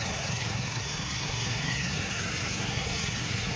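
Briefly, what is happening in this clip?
A small engine running steadily at one constant speed.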